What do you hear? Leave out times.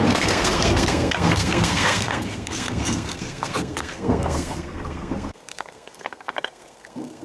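The rolling rumble of a powerful explosion.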